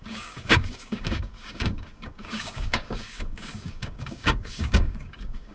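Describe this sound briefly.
Irregular knocks, bumps and scrapes of a plastic portable fridge being shoved and wiggled into a tight-fitting wooden cabinet opening.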